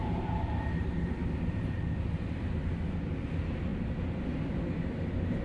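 Sendai Subway 1000N series train braking, heard from inside the car: steady running rumble under the Mitsubishi IGBT-VVVF inverter and motor tone. The tone drops out about half a second in and comes back near the end, a notch-off partway through braking.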